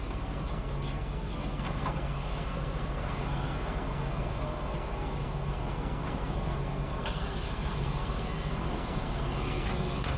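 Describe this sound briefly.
MAZ-103 city bus heard from inside the cabin while riding: a steady diesel engine hum with road noise.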